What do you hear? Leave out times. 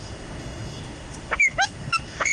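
Rose-ringed parakeets calling.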